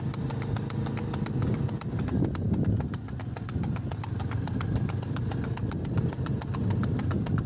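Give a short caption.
A ridden horse's hooves clip-clopping quickly and evenly on a paved road at a fast, high-stepping gait, with a low engine hum running underneath.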